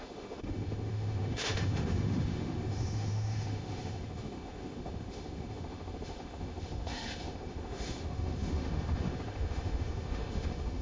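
A vehicle engine running in the background, with a sharp metallic click about one and a half seconds in and a couple of lighter clicks later.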